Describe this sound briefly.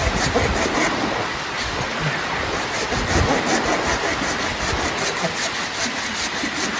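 Large knife blade scraping and shaving along a split piece of firewood in quick, continuous strokes.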